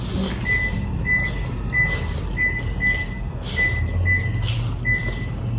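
Instant noodles being slurped and chewed, with a run of short, high, even-pitched peeps about every half-second to three quarters of a second.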